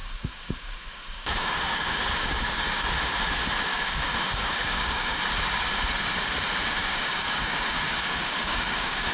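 Steady rushing of a small mountain creek running over boulders in small cascades. It cuts in suddenly about a second in, after a few faint low thumps.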